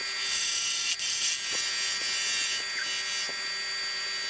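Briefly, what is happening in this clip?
A wood lathe running with a steady whine while sandpaper hisses against the spinning wood. After a cut, turning tools scrape and shave the spinning blank, the loudest part.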